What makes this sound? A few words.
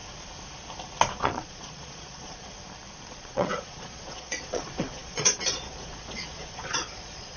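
kitchenware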